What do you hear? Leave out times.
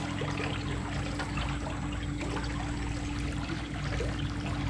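Electric trolling motor humming steadily over water lapping and splashing at the boat's hull.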